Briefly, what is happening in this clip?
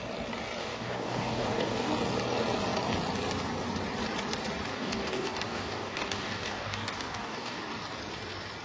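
Postwar Lionel O-gauge electric trains running on three-rail track, wheels rumbling with many small clicks over the rail joints under a steady electric hum.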